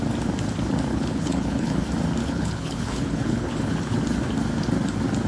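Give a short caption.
A young calico kitten purring steadily as its chin and cheeks are massaged by hand, a low, fast-pulsing rumble, the sign of a relaxed, content kitten.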